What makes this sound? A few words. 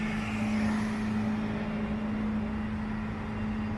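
vehicle engine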